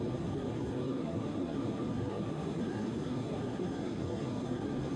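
Steady cabin noise inside a Bombardier CRJ700 regional jet descending to land: a constant rush of airflow and the hum of its rear-mounted General Electric CF34 turbofans, with a thin steady whine over the top.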